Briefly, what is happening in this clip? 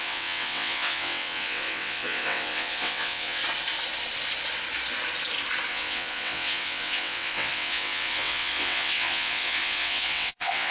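Hot cooking oil sizzling steadily in a pan as food fries, with scattered small crackles and pops.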